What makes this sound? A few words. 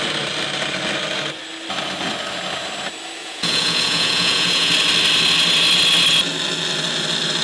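belt grinder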